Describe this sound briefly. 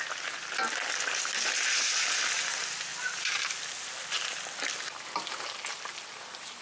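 Steel ladle clanking and scraping against a hot wok while scooping curry.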